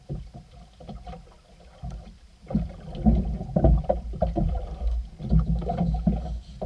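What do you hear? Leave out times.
Water sloshing against the hull of a small outrigger boat, a low uneven noise with scattered short clicks and knocks.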